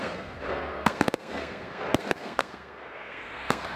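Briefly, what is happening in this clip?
The fireworks battery "Den store pagode" firing: a rapid run of sharp launch and burst reports over a steady crackling hiss.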